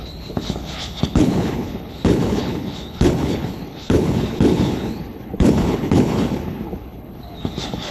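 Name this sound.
firecrackers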